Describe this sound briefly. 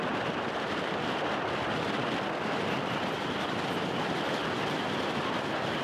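Steady outdoor noise of wind and choppy lake water, an even hiss with no distinct events.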